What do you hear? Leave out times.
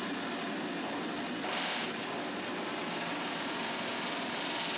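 Pneumatic rivet guns rattling steadily as they drive hot steel rivets into a new hull plate of a riveted Liberty ship's steel hull.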